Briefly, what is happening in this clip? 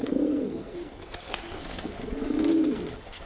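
Domestic pigeons cooing.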